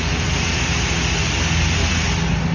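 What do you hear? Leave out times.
Mori Seiki NV-5000 CNC vertical mill cutting a workpiece with an end mill under coolant: a steady machine hum.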